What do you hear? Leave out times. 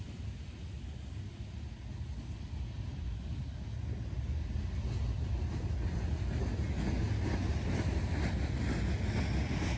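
Herzog ballast hopper cars rolling past at close range: a steady rumble of steel wheels on rail, with ballast pouring from the open hopper gates onto the track bed.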